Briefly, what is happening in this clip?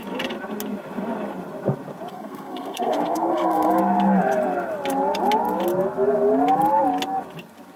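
Small screwdriver clicks and scrapes as screws are taken out of a plastic printer carriage to free its small cooling fans.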